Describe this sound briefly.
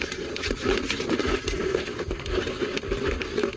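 Millipedes and beetles crawling and scrabbling on the plastic floor and walls of a bucket, a dense, continuous scratchy crackle of many tiny clicks.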